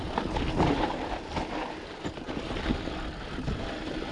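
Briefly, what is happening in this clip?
Canyon Spectral AL 6.0 mountain bike ridden down a dusty, rocky trail: tyres crunching over gravel and stones, the bike rattling over bumps, with wind rushing over the microphone.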